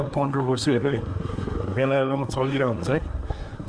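Dirt bike engine running steadily as the bike rides along, with a man's voice talking over it.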